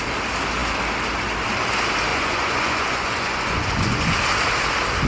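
Hail and rain falling on the stone platform paving, a dense, steady noise, with two short low rumbles near the end.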